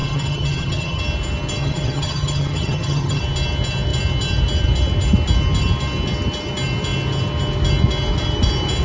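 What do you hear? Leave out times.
Amtrak Acela Express trainset approaching over a steady low rumble.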